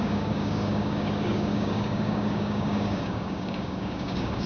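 Mercedes-Benz O530G Citaro articulated bus's diesel engine working hard, heard from inside the passenger saloon as a steady drone. About three seconds in the drone's main tone drops out and the sound eases slightly as the engine comes off load.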